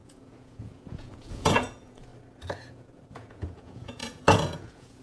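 Kitchen handling sounds: a series of sharp knocks and clinks on a countertop as a chef's knife and utensils are handled. The two loudest, each with a brief ring, come about one and a half seconds in and just before the end.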